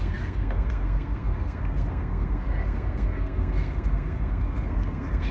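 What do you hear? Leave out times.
Steady low rumble of a GO Transit diesel train standing at the platform with its doors open.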